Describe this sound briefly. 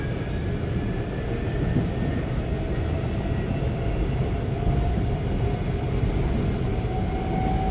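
Seoul Metro Line 4 train with GEC Alstom GTO VVVF traction inverters, heard from inside the passenger car as it accelerates.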